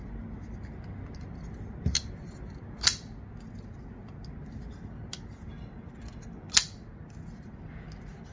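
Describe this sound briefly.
Kizer Doberman folding knife being flicked open and snapped shut.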